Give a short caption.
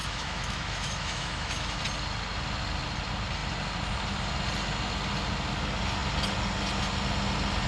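Fendt tractor's engine running under load as it pulls a round baler along a hay windrow, growing steadily louder as it comes closer.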